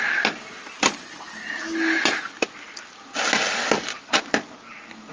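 Toy caps going off one at a time as a burning pile of matches sets them off: about nine sharp, irregular pops, the loudest a little over two seconds in and again past three and a half seconds.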